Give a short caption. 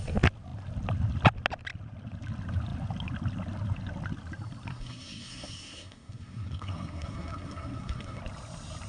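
Scuba regulator exhaust bubbles underwater, heard through a GoPro's waterproof housing.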